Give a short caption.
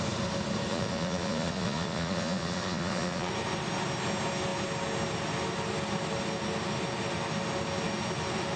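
An A-10 Thunderbolt II's twin General Electric TF34 turbofan engines running at taxi power: a steady jet rumble with a steady high whine over it.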